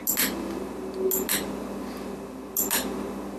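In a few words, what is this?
mouse click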